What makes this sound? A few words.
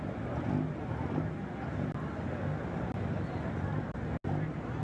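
truck engine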